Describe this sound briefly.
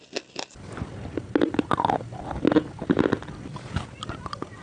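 Close-miked crunching and chewing of hard, brittle pieces in quick, sharp bites.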